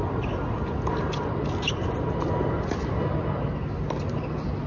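Tennis rally on a hard court: a series of sharp pops of the ball off racquet strings and the court surface, about a second apart, the loudest just past the middle. A steady low background rumble runs underneath.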